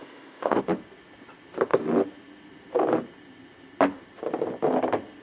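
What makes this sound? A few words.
footsteps in snow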